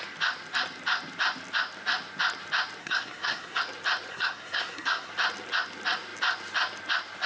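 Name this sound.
model locomotive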